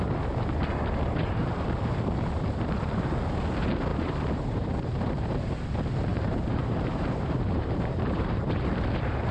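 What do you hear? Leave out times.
Steady wind noise on the microphone of a camera riding on a moving motorcycle, a constant low rush with the motorcycle's running underneath and no change in pace.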